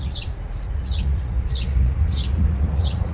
Chapel Fields, Helperthorpe, Malton, UK - approaching thunderstorm ...
approaching thunderstorm ... mics through pre-amp in a SASS ... traffic noise etc ... bird calls ... collared dove ... house sparrow ... tree sparrow ... wood pigeon ... house martin ... starling ...